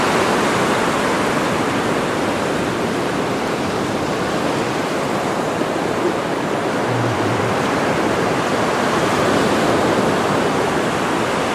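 Ocean surf breaking and washing up a sandy beach in a steady wash, dropping a little in level near the end.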